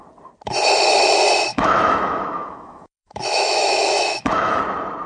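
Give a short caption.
Heavy breathing in an even rhythm.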